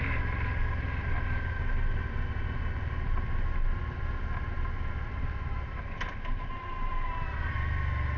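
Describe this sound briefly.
Motorcycle engine running with wind rushing over the microphone as the bike rides downhill.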